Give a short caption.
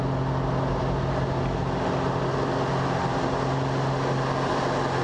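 Aerobatic plane's piston engine and propeller heard from inside the cockpit, a loud steady drone at high power.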